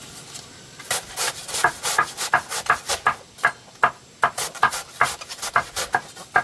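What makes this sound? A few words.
knocking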